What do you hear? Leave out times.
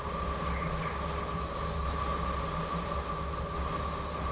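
Gotway MSP electric unicycle's hub motor whining at a steady pitch while cruising, with wind buffeting the microphone.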